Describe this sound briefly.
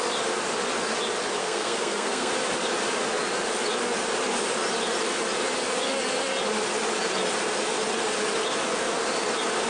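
Honeybees buzzing in a steady, continuous hum, many bees at once.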